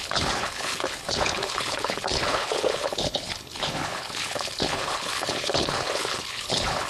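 Hands mixing vermicelli noodles with minced pork and chopped vegetables in a stainless steel bowl: irregular wet squishing and slapping, with sharp taps as handfuls drop back into the bowl.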